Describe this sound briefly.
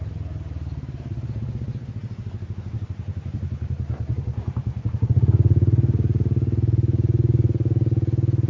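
A faint engine running as a low steady hum.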